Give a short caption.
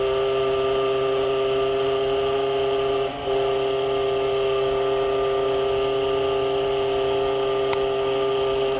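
MBK 51 moped's 50 cc two-stroke single-cylinder engine running under way at a steady high speed.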